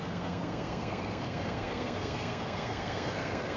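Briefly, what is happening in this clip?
Double-stack container freight train rolling past: a steady rumble and clatter of its cars' wheels on the rails.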